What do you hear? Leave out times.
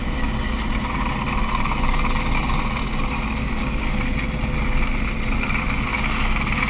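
Tomy Plarail Emily battery-powered toy train running on plastic track.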